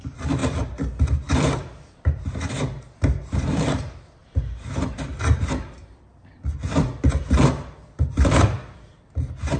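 Record 020C compass plane cutting along the concave edge of a wooden board in a run of short strokes, with brief pauses between groups of strokes. The iron is catching and digging in toward the middle of the curve.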